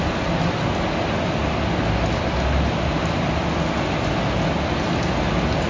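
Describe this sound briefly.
Steady rainfall, an even hiss of falling rain with fine drop patter.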